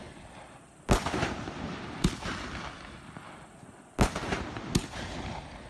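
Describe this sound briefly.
An 88-shot firework cake with 50 mm tubes firing.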